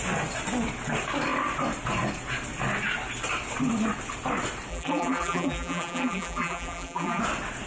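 Three young dogs play-wrestling: a string of short, irregular dog sounds, brief low grumbles with whimpers and yips, over quick clicks of claws and scuffling on a tile floor.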